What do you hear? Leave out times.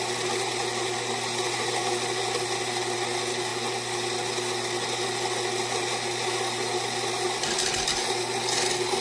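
Rancilio burr coffee grinder's motor running steadily as it grinds beans into an espresso portafilter.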